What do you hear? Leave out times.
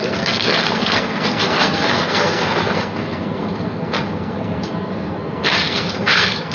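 Crinkling and rustling of plastic food packaging being handled, in several short bursts, over a steady low hum.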